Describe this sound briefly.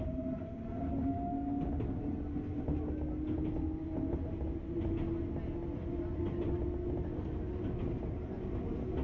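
Enoshima Electric Railway (Enoden) train running, heard from inside the car: a steady low rumble under a motor whine that climbs slowly in pitch as the train gathers speed, with a few wheel clicks over the rail joints.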